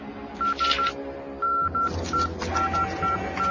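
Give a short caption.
Morse code radio transmission: a single high beep keyed on and off in dots and dashes, over a low held chord.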